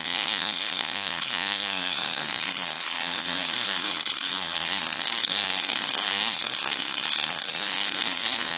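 Electric arc welding on the cracked steel bucket of a CAT 308E excavator: a steady, crackling hiss from the welding arc during one weld run, which cuts off abruptly near the end.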